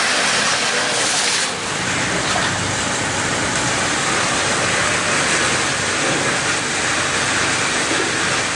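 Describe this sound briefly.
Steady rush of running water and machinery in a washing tank of shredded plastic flakes, with three short louder sounds spread through it.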